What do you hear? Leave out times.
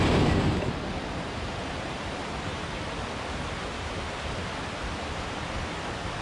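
Steady rush of water from a small waterfall spilling into a stream.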